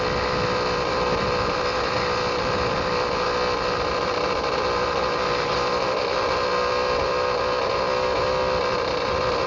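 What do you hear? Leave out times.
Yamaha F1ZR's two-stroke single-cylinder engine running steadily under way.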